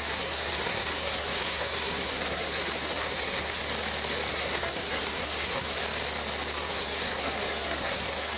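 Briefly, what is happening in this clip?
Cessna 152's four-cylinder Lycoming O-235 engine and propeller running steadily in flight, a constant low drone with no change in power.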